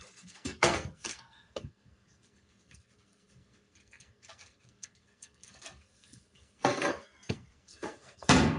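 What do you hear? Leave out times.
Cleaning products being handled at an open oven: a spray bottle and a can of powdered cleanser knocking and thumping against the oven door, with light ticks and taps in between as the cleanser is shaken out.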